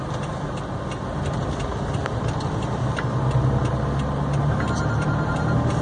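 Vehicle engine and rolling noise heard inside the cab while driving slowly, a steady low hum that grows slightly louder as the vehicle speeds up, with faint scattered ticks.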